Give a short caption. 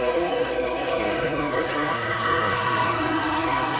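BNSF diesel locomotive's air horn sounding for the grade crossing: a long blast, a short one.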